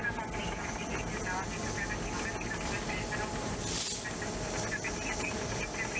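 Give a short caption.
Diesel locomotive running, heard from inside the cab.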